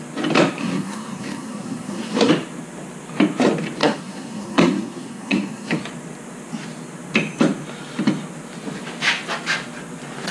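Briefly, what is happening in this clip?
A hammer striking repeatedly.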